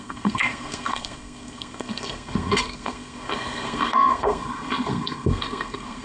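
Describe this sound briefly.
A person chewing and biting leftover sushi and grilled shrimp close to the microphone, with many scattered sharp clicks and small crunches. A steady low hum runs underneath.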